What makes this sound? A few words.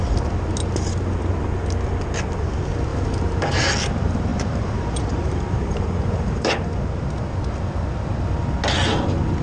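squeegee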